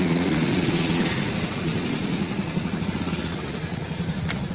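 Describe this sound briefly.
An engine running steadily, its pitch holding level.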